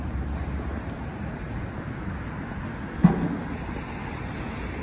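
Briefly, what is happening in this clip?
Steady low rumble of city road traffic.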